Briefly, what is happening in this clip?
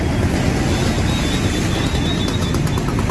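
Steady, loud engine-like rumble and rush.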